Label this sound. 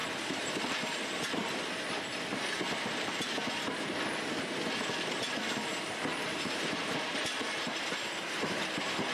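pavement breaker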